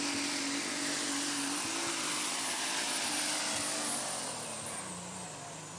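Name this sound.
tractor engine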